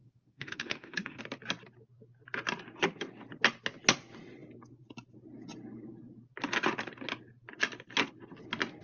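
Plastic clicking and clatter of DVDs being pried off the snap-in centre hubs of a stacked multi-disc case, the discs knocking against each other. The clicks come in four quick clusters with short pauses between them.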